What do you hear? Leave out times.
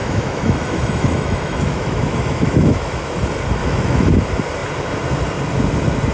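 Rumble of a freight train hauled by a Class 88 locomotive approaching through a station.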